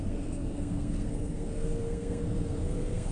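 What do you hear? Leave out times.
Cabin noise at the front of a moving coach bus: a steady engine drone and road rumble.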